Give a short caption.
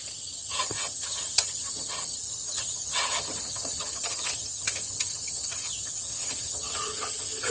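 Insects chirring steadily in a high, even drone.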